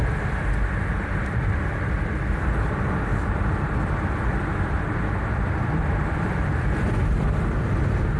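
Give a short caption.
Steady road noise of a moving car heard from inside the cabin: tyres on pavement and the engine running at an even cruise, strongest in the deep end.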